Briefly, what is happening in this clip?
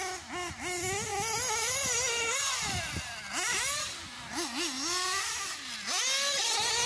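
Reds R5T nitro engine in a Losi 8ight-T 3.0 truggy, revving up and dropping back over and over, its pitch climbing and falling with each burst of throttle. Tuned a little rich but pulling smoothly.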